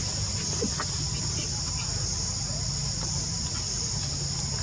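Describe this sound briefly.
Steady, high-pitched chorus of insects over a low background rumble.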